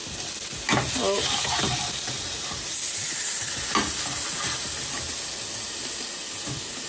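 Chicken curry sizzling gently in a non-stick pot as it is stirred with a ladle, with sharp clicks of the ladle against the pot about half a second in and again about three and a half seconds in.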